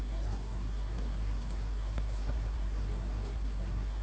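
A few faint, scattered computer mouse clicks, the sound of on-screen chart annotations being drawn, over a steady low electrical hum.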